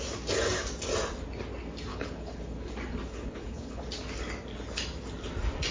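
Noodles being slurped twice in quick succession, about half a second and a second in, then a few light clicks of chopsticks against bowls.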